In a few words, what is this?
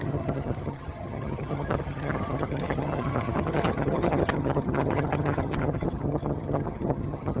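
wind noise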